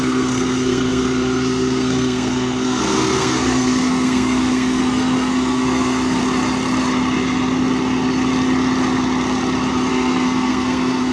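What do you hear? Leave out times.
Small engine-driven machine running steadily at one even pitch.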